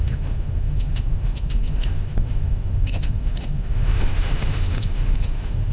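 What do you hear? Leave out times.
Dog grooming shears snipping a Schnauzer puppy's leg and foot fur: quick snips in short, irregular runs, with pauses between them.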